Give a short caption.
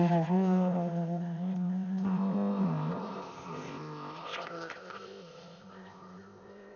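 Rally cars driven hard on loose gravel in three separate passes, a Ford Fiesta and a Mitsubishi Lancer Evolution among them. Engines rev up and fall away again and again through gear changes and lifts, with tyres on the gravel.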